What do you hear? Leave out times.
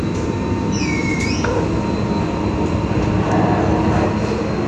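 Inside the cabin of a moving Alstom Citadis X05 light rail tram: the steady low running rumble of the tram on its rails, with a few light clicks and knocks.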